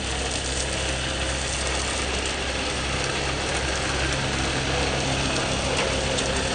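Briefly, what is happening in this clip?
Toro walk-behind lawn mower engine running steadily, heard faintly as a low hum under an even hiss.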